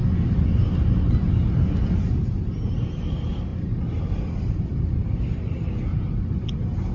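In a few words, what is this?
rumble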